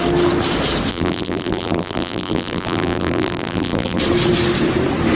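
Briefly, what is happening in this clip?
A plastic chain-cleaning brush scrubbed rapidly back and forth along a bicycle chain.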